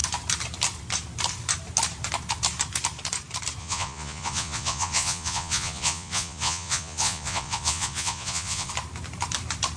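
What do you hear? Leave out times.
Horse hooves clip-clopping at a steady walk, continuous throughout, over a low steady rumble.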